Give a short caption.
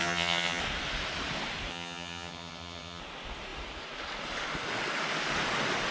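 Small waves washing up on a beach.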